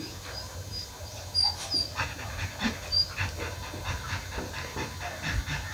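Small dogs panting faintly: soft, quick breaths over a very quiet background.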